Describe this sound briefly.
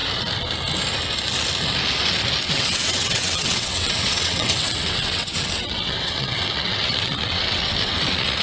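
Car driving in the rain: a steady low rumble of engine and road noise under an even hiss of wet tyres and rain.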